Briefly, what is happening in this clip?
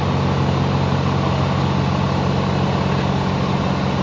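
Heavy truck engines of fire apparatus idling, a steady low hum.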